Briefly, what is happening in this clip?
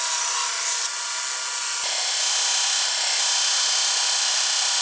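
Belt grinder running with a steel knife blade held against the belt to grind the bevel.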